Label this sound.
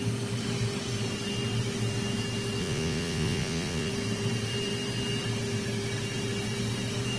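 hand vacuum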